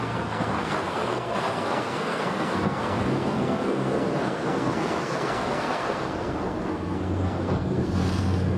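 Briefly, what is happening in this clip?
OXE300 diesel outboard driving a workboat hard through choppy water, with rushing water and spray.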